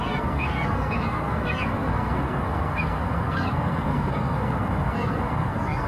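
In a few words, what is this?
bird flock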